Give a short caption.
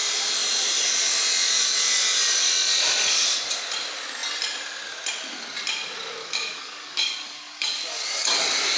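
Steel truck-body fabrication noise: a steady hiss of power-tool metalwork on steel.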